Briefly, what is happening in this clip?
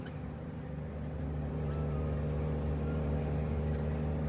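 Cummins N14 inline-six diesel in an International truck pulling on the road, heard from inside the cab as a steady, loud engine drone.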